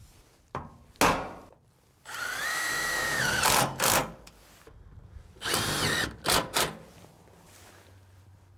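Cordless drill-driver driving screws into steel corner trim on a metal building: a sharp knock about a second in, then two runs of a steady whining motor, about a second each, each ending in a couple of sharp clacks.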